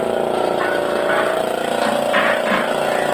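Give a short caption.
Spray-painting with an air-fed gravity spray gun: a compressor motor running steadily under the hiss of the gun spraying paint.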